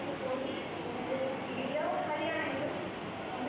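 A woman talking over a steady, even background noise.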